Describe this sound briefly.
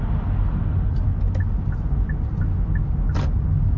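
Car driving at speed on an expressway: a steady low rumble of road and engine noise.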